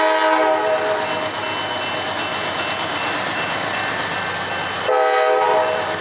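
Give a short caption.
Multi-chime air horn of a Norfolk Southern freight train's lead locomotive, a GE Dash 8-40CW, sounding long, long, short, long: the grade-crossing signal. Between the blasts the approaching diesel freight rumbles steadily.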